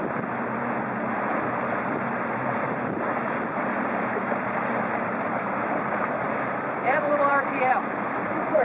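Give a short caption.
Outboard motorboat running at speed: a loud, steady rush of wind, water and engine noise.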